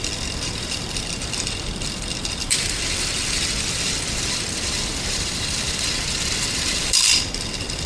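Small electric motor driving a K'nex two-speed plastic gearbox, running with a steady high whine. Two sharp clacks cut through it, a small one about two and a half seconds in and a louder one about six and a half seconds in.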